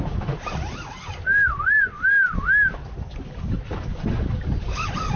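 A person whistling a warbling note that swings up and down three times, over a steady low rush of wind and water. A shorter, fainter wavering whistle comes near the end.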